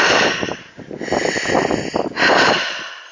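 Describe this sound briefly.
A person breathing close to the microphone: a few long, breathy breaths in and out.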